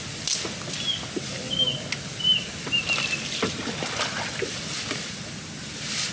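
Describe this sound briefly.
Water sloshing around a small boat, with scattered knocks on the hull.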